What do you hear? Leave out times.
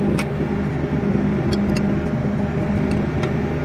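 Steady drone of a running engine.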